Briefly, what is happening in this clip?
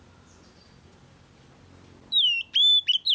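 Oriental magpie-robin singing in three loud bursts with quiet gaps between. Each phrase opens with a clear whistle and runs into quick, varied high notes. The first burst is short, and the later two are longer.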